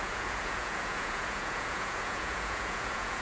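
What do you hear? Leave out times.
Steady, even hiss of background room tone, with no distinct sound standing out.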